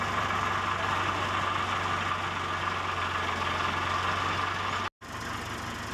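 Diesel engine of heavy equipment idling steadily with a low hum. It cuts out for an instant about four and a half seconds in and comes back slightly quieter.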